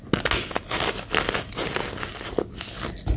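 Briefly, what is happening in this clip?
Reformed blocks of magnesia gym chalk crushed and crumbled in squeezing palms. Repeated bursts of dry crunching and crackling with sharp little snaps, in separate squeezes with short pauses between them.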